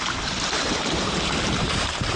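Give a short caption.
Wind buffeting the microphone: a steady rushing noise with a low rumble.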